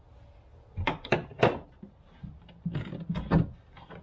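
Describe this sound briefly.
Irregular knocks, taps and rustles as the air filter and housing of an S&B cold air intake are handled.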